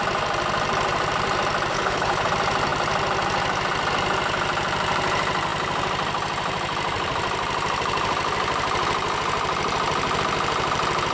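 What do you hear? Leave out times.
Chinese 10-horsepower single-cylinder diesel engine on a Sears Suburban ST16 garden tractor, running steadily with its even diesel knock while the tractor is driven, exhausting through an open upright pipe.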